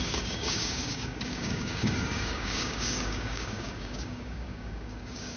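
Polystyrene packing end caps and a plastic wrapping bag scraping and rustling against a cardboard box as a packed scanner is lifted out, with one sharp knock about one and a half seconds in.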